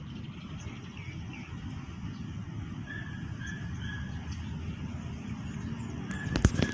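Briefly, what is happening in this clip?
Outdoor ambience: birds chirping over a steady low rumble.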